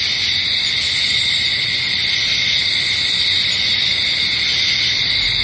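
Crickets chirping steadily in a high-pitched night chorus.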